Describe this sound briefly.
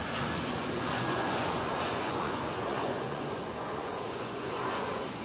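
Jet airliners on final approach passing overhead with their engines running. First an Airbus A330-900neo.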